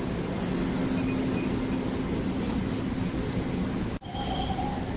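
Electric commuter train (KRL) at the platform with a steady high-pitched wheel squeal over a low steady hum. The squeal fades out and the whole sound cuts off suddenly about four seconds in.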